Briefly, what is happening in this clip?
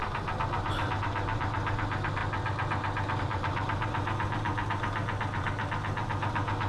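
Astra pillar drill press's electric motor and belt drive running with a steady hum and a fast fine ticking.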